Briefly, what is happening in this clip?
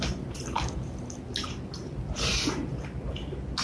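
Close-miked wet, sticky squishing and smacking of cooked rice and beef curry being mixed by hand on a plate, along with chewing. The clicks and smacks come irregularly.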